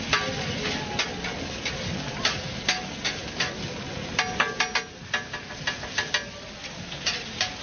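Eggs and ham frying on a flat steel griddle with a steady sizzle, while a metal spatula clicks and scrapes against the griddle surface many times, with a quick cluster of ringing taps about four and a half seconds in.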